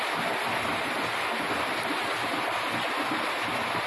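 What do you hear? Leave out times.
Heavy rain falling steadily on trees, banana leaves and ground: a dense, even rush with no breaks.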